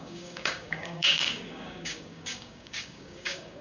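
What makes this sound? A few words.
spray bottle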